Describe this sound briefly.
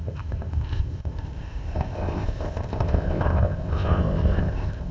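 Water sloshing against a fishing kayak's hull, with a steady low rumble of wind on the microphone.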